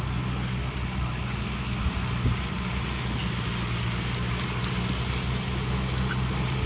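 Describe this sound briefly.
A steady low mechanical hum, even in level throughout.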